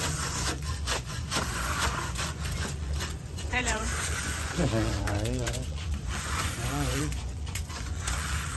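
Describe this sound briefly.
A boatyard travel lift's engine running with a steady, loud hum as it lifts a sailboat.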